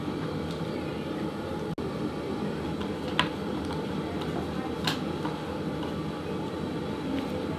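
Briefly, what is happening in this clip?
Fuchka dough being rolled out with a white pipe rolling pin on a flour-dusted wooden board: a steady rubbing rumble, broken by occasional sharp knocks of the pin against the wood.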